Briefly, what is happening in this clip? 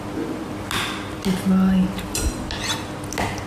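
Metal spoon clinking and scraping against bowls as coconut meat is tipped in and stirred into jackfruit: a string of irregular sharp clinks.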